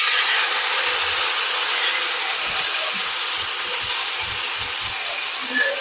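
Boiled green gram tipped into a pan of hot oil with tempered mustard seeds and spices, sizzling loudly at first and then slowly dying down, with a few soft knocks midway.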